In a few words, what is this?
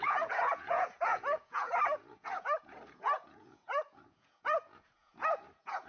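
dog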